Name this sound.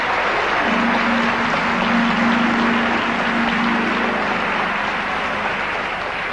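applause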